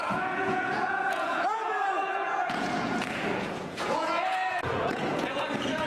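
A basketball dribbled on a gym's hardwood floor, with short rising-and-falling sneaker squeaks and voices in the hall.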